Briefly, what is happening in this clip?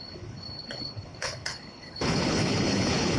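Night insects trilling steadily in one high pitch, with a few faint clicks.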